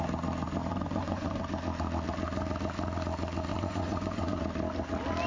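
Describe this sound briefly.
Small 6 hp twin-cylinder outboard motor running steadily in a test tub of water, its propeller churning the water. It runs smoothly on its own with a new fuel pump and tightened fuel-line clamps.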